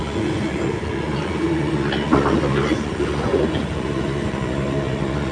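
Kobelco SK200 excavator's diesel engine running under load, with a steady whine from the machine. About two seconds in come knocks and scraping as the bucket digs into mud, logs and water.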